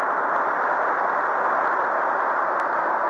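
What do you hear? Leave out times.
The Sichon river in flood, swollen by rain and storms, rushing through churning white water in a steady, unbroken rush.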